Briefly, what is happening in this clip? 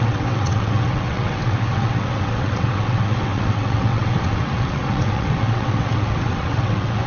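A steady mechanical hum and hiss runs throughout.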